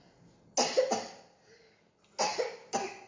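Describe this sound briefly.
Children's spoons and forks clinking and scraping on plastic plates and bowls during a meal, a string of short, sharp clicks at irregular intervals.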